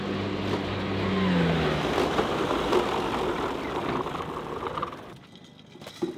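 Snobear tracked ice-fishing vehicle's engine running steadily as it drives across the icy lot, its pitch dropping about one and a half seconds in, with a rising rush of noise that dies away near the end. A few clicks follow as it goes quiet.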